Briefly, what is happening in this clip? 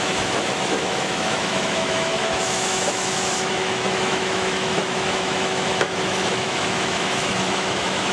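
A glue-beam production machine running, a steady hum of motors over mechanical noise.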